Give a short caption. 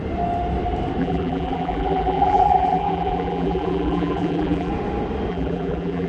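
Keikyu 1000-series electric train running, heard inside the passenger car: a steady rumble of wheels on rail.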